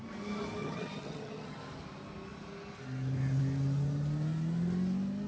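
Racing car engines accelerating, their pitch climbing steadily. About halfway through a much louder car comes in and pulls up through the revs for about three seconds before fading just before the end.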